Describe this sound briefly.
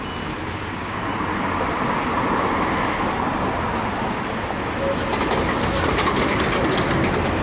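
Tram running along the track, rumbling and rattling, with two louder stretches as it gathers speed.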